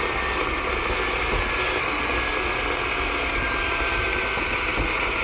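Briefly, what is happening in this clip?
PAC 750XL's Pratt & Whitney PT6A turboprop running as the plane taxis, heard from inside the cockpit: a steady rumble with a thin whine over it and a few knocks.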